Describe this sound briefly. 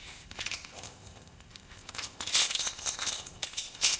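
Metal rope-access hardware clicking and rattling, with rope scraping through a device, as a climber works his rope system. It comes in two spells of small clicks and scrapes.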